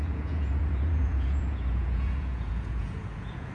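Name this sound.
vehicle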